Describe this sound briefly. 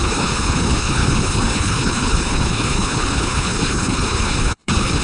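Low, steady hiss and hum of the recording's background noise.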